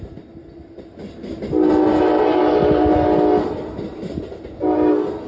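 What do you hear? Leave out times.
Train air horn sounding a multi-note chord in four blasts: one long blast.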